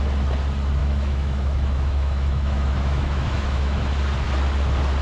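Suzuki outboard motor running steadily at cruising speed, a constant low drone, with water rushing past the hull and wake.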